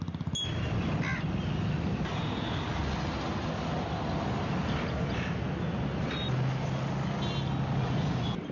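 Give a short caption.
Loud outdoor background noise of road traffic with indistinct voices.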